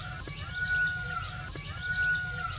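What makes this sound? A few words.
bird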